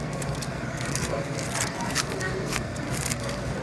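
Crinkling and crackling of a baseball card pack's wrapper being torn open by hand, many small sharp crackles over a steady low hum.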